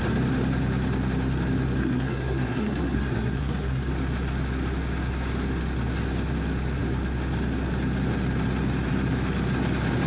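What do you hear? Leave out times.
A vehicle's engine running and its tyres on the road, heard from inside the cab while driving.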